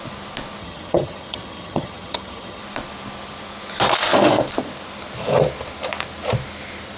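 Sharp metallic clicks as a thin steel rod snaps against the toothed, laminated rotor of a stepper motor, which is held by neodymium magnets. About six single clicks come in the first three seconds, then a short clatter of handling about four seconds in and a few more knocks near the end.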